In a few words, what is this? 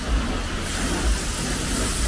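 pressure washer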